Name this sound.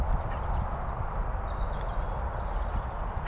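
handling noise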